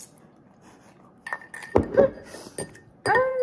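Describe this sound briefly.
A metal spoon clinking and scraping against a ceramic bowl while eating, a few sharp clicks with heavier knocks in between.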